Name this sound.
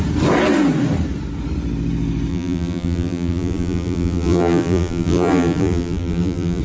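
motorcycle exhaust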